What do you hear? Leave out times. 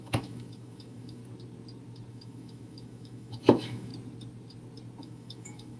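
Two sharp knocks of a kitchen knife on a cutting board while eggplant skins are cut.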